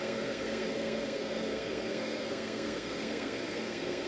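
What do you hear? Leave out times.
Kirby upright vacuum running steadily with its carpet shampoo head fitted: an even, loud motor and fan noise.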